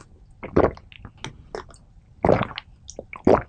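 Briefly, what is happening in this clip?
Close-miked gulps of iced cola being swallowed from a glass: a few small mouth clicks.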